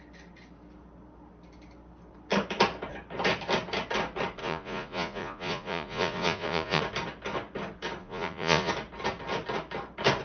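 Bushing resizing die being screwed by hand into a single-stage reloading press: quick, sharp metal clicks about five a second, starting about two seconds in after a few faint ticks and stopping near the end.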